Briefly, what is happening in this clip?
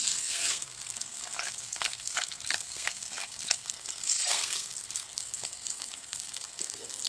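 Eggs and sausages frying in a cast iron skillet over a small wood-burning stove.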